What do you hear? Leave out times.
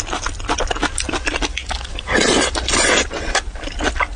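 Close-miked eating sounds.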